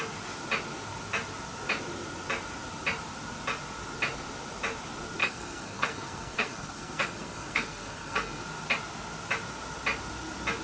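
Clock ticking steadily and faintly, a little under two ticks a second, over a faint steady whine.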